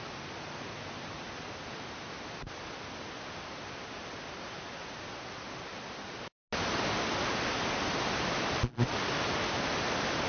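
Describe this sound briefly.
A steady, even hiss like static, with no engine note to be made out.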